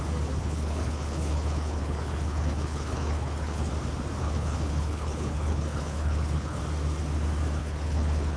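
Steady low drone of a river cruise boat's engine under a constant rush of wind and water.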